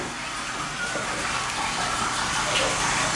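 Steady rush of running water, growing slightly louder, with faint voices in the background.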